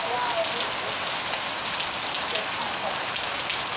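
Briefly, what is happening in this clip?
Heavy rain of large drops, a steady hiss with many separate drop hits ticking on surfaces.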